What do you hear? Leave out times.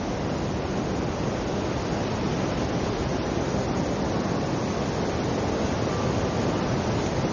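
Steady rushing of fast-flowing water, a loud even roar that builds slowly in level.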